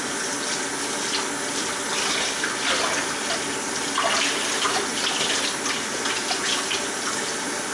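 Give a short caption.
Kitchen faucet running steadily into the sink while soapy hands are scrubbed and rinsed under the stream, the splashing changing unevenly as the hands move.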